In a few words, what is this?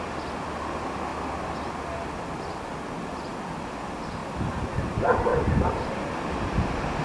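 dog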